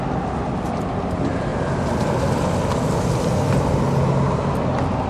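Road traffic noise: a steady hum of vehicles on the street, swelling a little toward the middle and easing off again.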